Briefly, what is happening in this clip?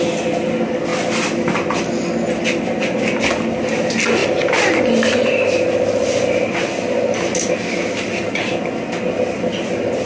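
A few sharp clinks and knocks of steel pots and utensils on a gas stove, over a steady low hum.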